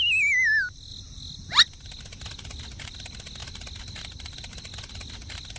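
A wavering whistle-like tone glides downward for about a second, then a short, loud rising swoosh comes just before the two-second mark. After that, a steady chorus of crickets chirps, fast and dense, for the rest of the time.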